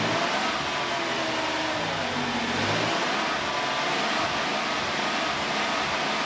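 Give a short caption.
2006 Dodge Caravan's 3.3-litre V6 held at a light rev, its pitch wavering up and down. The engine is misfiring under the rev, a cylinder-one misfire from worn spark plugs, wires and coil not giving enough spark.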